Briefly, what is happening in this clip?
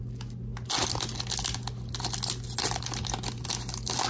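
Plastic wrapper of a Panini Prizm football card pack being torn open and crinkled by hand, in irregular crackling bursts.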